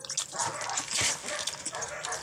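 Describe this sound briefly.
Puppy suckling milk from a nursing bottle's teat: quiet, irregular wet smacking and clicking of sucking.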